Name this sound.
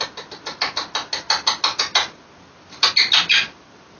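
parrot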